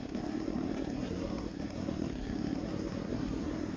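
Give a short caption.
Off-road motorcycle engine running steadily while riding, with occasional faint knocks and clatter.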